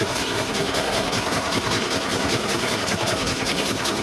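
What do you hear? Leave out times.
Vintage stationary diesel engines running steadily, with a fast, even knocking beat over a constant hum.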